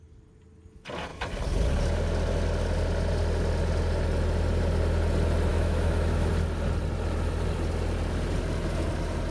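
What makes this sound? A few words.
skid steer engine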